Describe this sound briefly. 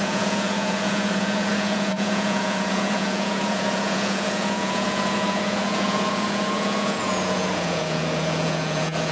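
Caterpillar wheel loader's diesel engine running hard as the machine scoops and carries spoil.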